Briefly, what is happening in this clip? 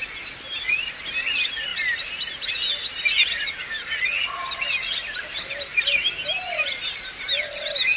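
Many small birds chirping and twittering, faint, over a steady high-pitched whine.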